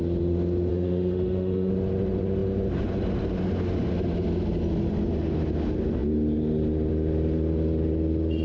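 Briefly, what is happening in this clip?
Kawasaki ZX-10R inline-four engine pulling under way, its note climbing slowly.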